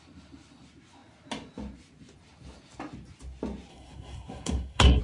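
Dull knocks and thumps on a wooden worktable as bread dough is handled and worked, scattered at first, then several louder ones close together in the second half, the loudest about five seconds in.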